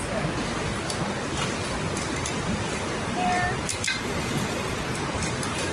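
Steady rushing of a nearby river, with a few sharp metal-on-metal clicks as the cooking grate is set onto the charcoal grill with tongs: once at the start and twice about three and a half seconds in.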